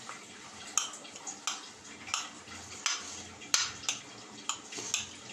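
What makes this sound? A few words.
spoon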